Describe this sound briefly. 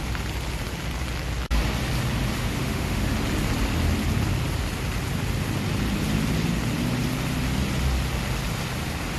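Steady rain falling on a wet, puddled concrete driveway and garden foliage, splashing on the surface.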